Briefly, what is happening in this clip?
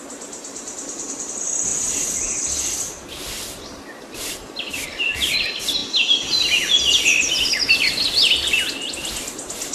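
Birds chirping and singing over a high insect buzz that comes and goes several times.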